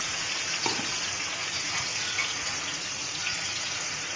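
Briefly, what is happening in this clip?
Chopped onions and tomatoes sizzling in oil in a metal kadai, with a steady hiss.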